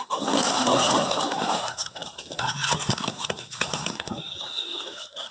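Domestic pigeons cooing, with a few sharp clicks about halfway through.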